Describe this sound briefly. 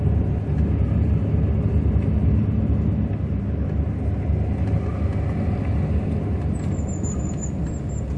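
Steady low rumble of a Chevrolet Silverado pickup driving slowly on a paved road, heard from inside the cab: engine and tyre noise.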